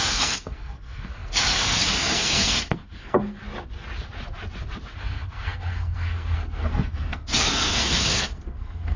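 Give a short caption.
McCulloch handheld steam cleaner's nozzle hissing in short loud blasts of steam, four in all.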